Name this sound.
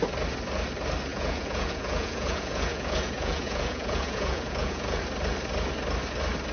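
diesel engine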